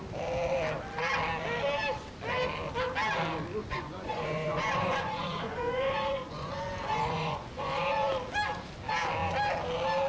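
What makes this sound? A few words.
goose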